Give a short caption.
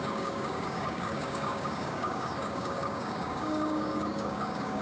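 Railway level crossing alarm sounding a steady alternating two-tone chime, over the low steady rumble of an approaching train.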